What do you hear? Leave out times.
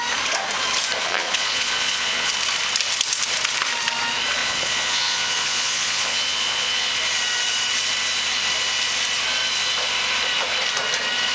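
Knuckleboom grapple loader working a pile of brush.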